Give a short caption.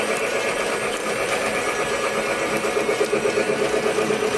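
Lionel battery-powered toy train running around its plastic track: the small motor and gears whir steadily with a fast, even pulsing.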